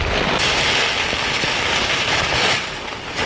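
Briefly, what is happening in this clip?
Dry leaf litter and moss rustling and crackling as they are pulled up by gloved hands and pushed into a sack.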